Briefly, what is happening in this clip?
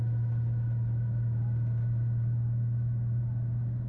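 A bulldozer's diesel engine running at a steady speed while pushing sand, a constant low hum with a couple of brief dips in level.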